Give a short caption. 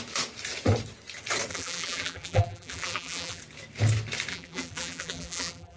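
Knife cutting away the skin of a pineapple: a run of crisp, irregular crunching and scraping strokes, with a few dull knocks.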